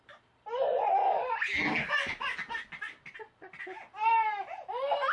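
Baby laughing in two long, high-pitched runs, the first starting about a second in and the second near the end.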